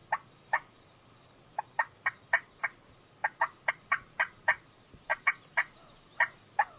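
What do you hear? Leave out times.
Turkey yelping.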